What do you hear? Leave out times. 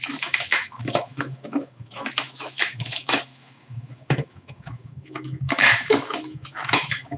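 Hands opening a boxed pack of trading cards: irregular clicks, scrapes and rustles of the cardboard packaging, with a few longer scraping stretches as the lid and contents are worked loose.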